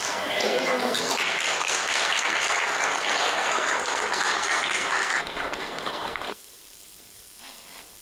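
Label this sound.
applause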